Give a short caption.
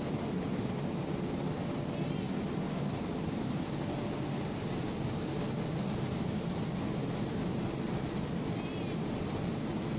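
Corn flakes production line machinery running.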